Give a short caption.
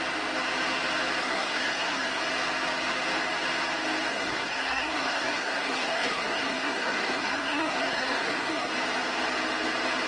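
Blanchard 18-36 vertical rotary surface grinder with a 25-horsepower drive, running under power: a steady motor hum with several held tones over a hiss.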